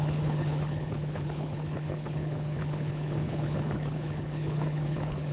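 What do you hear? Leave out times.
Motorboat engine running at a steady speed, a constant low drone, with wind buffeting the microphone and the rush of water from the boat's wake.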